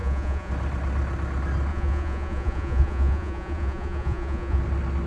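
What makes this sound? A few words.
backhoe engine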